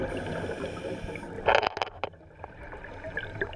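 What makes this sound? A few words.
scuba bubbles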